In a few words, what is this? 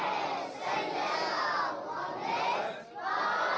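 children's choir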